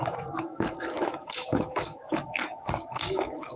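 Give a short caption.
Crispy deep-fried catfish being bitten and chewed close to a clip-on microphone: irregular sharp crunches and crackles throughout.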